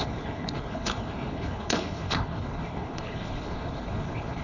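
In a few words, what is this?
compound bow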